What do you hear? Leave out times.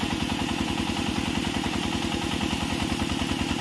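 Large vertical band sawmill running steadily while a long wooden plank is ripped lengthwise through its blade: an even, engine-like drone with a fast regular pulse that holds without a break.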